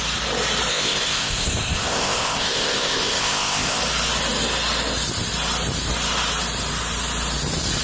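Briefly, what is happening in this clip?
Pressure washer jet spraying against the sheet-metal grille of a John Deere B tractor, a loud steady hiss, blasting off paint loosened by electrolysis.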